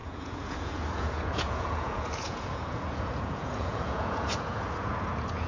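A road vehicle running nearby: a steady low rumble that swells in about half a second in and holds.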